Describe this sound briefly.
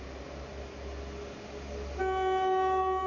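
Class 172 Turbostar diesel multiple unit running into the platform.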